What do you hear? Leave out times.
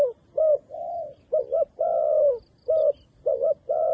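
Spotted dove cooing over and over in short phrases of two or three notes.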